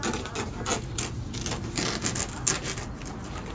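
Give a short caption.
Stiff reinforced-polyethylene pond liner crackling and rustling as it is pulled and pressed into the pond's contours.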